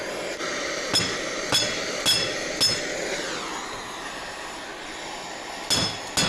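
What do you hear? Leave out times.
Nine sharp metal knocks, each with a brief ring.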